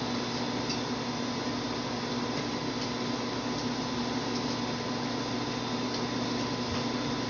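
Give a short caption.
Steady low electrical hum over an even hiss, with a few faint ticks.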